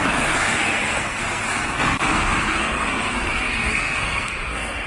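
Road traffic on a wet street: a car passing close by, its tyres hissing on the wet tarmac.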